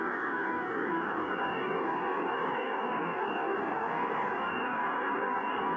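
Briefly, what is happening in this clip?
McDonnell Douglas KC-10A Extender on final approach, its three General Electric CF6 turbofans running as a loud roar with a high fan whine. The whine rises as the jet comes in.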